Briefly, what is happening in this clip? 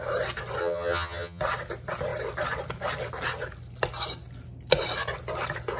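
Cooked macaroni being stirred with a fork in a nonstick pot to mix in the milk, butter and cheese powder: continuous wet scraping.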